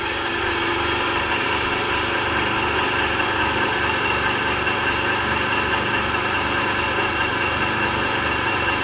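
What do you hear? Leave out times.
S150 Plus steel feed pellet mill, driven by an electric motor, running steadily under load as feed mash is poured into its hopper and pressed out as pellets, with a steady low pulsing throughout.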